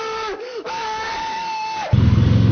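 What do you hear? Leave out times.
A man's voice yelling in long, steady held notes, four of them with short breaks between, the last one higher.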